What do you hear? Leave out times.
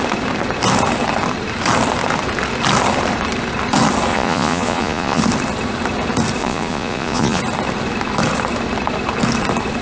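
A car tyre crushing stacks of round crackers.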